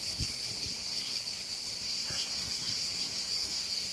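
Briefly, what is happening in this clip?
Cicadas singing in a steady, high-pitched chorus.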